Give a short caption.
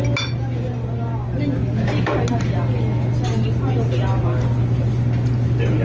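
Metal fork and spoon clinking and scraping against a ceramic plate during a meal, in many short sharp clicks.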